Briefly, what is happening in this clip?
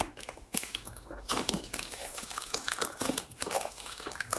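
Hands squeezing and kneading a bowl of fluffy slime: wet squishing with many small, irregular pops and crackles as air pockets in the slime burst.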